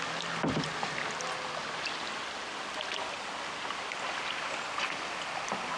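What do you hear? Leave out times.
Canoe paddling on a calm river.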